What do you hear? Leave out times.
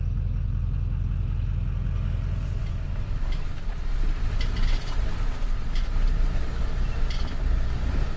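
Chevrolet Silverado pickup driving on a dirt forest road.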